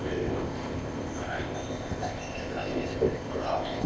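A man's voice, speaking into a handheld microphone and played through a PA, sounds muffled over a steady low rumble.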